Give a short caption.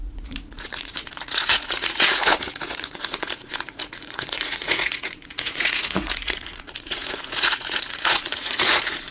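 Foil trading-card pack wrappers crinkled and torn open by hand.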